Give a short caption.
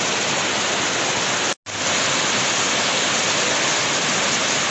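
Waterfall water rushing down a steep rock face: a steady, dense rush of noise.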